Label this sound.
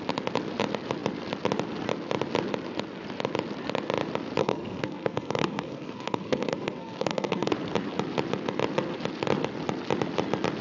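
fireworks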